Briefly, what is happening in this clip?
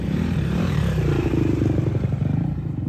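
Dirt bike engines running, revved up and down a few times, the pitch rising and falling.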